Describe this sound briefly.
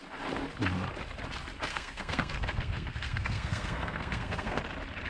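Mountain bike rolling over a dirt and rock trail: a steady crunch of tyres with many small irregular rattles and knocks, and wind rumbling on the microphone.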